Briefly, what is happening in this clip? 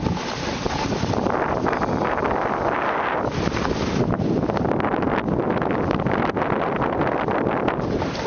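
Loud, uneven wind rushing over the camera microphone during a downhill ride on a snow slope, dropping off briefly a couple of times.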